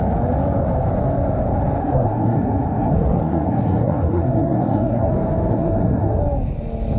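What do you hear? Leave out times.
Drift car's turbocharged 1JZ straight-six held at high revs under load through a slide, its pitch wavering up and down.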